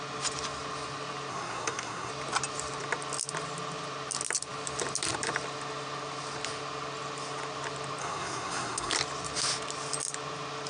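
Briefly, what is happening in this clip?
Irregular sharp clicks and metallic clinks of small electrical parts and hand tools being handled on a workbench, with a ratchet crimping tool clicking as terminals are crimped onto wires.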